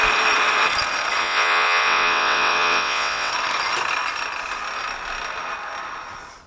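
Metal lathe running while a boring bar takes a light internal cut in a ring: a steady mechanical hum with a high whine. It eases off from about three and a half seconds in and dies away just before the end as the lathe stops.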